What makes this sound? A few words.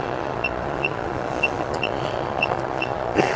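chirp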